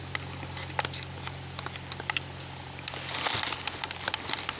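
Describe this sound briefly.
Scattered light clicks and ticks.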